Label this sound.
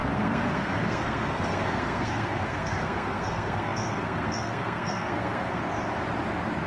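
hummingbird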